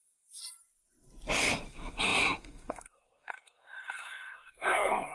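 A person's breath: two short, breathy exhales about half a second apart, around one and a half seconds in, followed by faint hiss.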